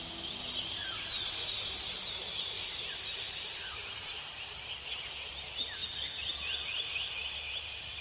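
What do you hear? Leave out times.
Nature ambience: many short, quick bird chirps over a steady high-pitched insect hum.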